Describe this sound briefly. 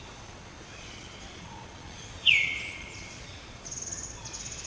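Wild birds calling over a steady background.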